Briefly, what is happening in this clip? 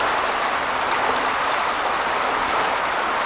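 Shallow chalk stream flowing and rippling: a steady rush of water.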